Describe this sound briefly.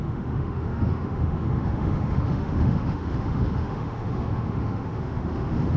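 Motorcycle riding along steadily, its engine running evenly under a continuous rush of riding noise, with no sudden changes.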